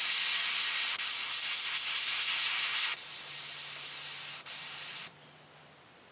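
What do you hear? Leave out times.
Gravity-feed airbrush spraying ink with a steady hiss.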